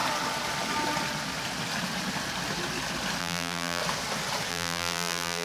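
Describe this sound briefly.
Water falling and splashing steadily onto the stones of an artificial rock waterfall.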